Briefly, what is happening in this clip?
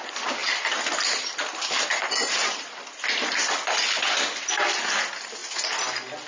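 Footsteps crunching over a debris-strewn floor.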